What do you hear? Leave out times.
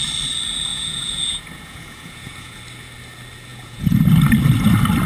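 A scuba diver breathing through an open-circuit regulator underwater.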